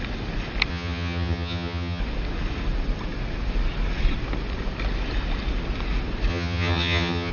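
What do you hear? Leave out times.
Water lapping and splashing against a plastic kayak hull on choppy water, with a few sharp clicks and splashes standing out.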